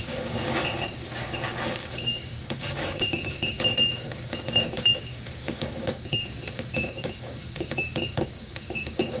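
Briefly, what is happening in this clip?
Long fingernails tapping and clicking on a thick, paneled glass tumbler, each tap making the glass give a short, high ring. The taps come irregularly and softly.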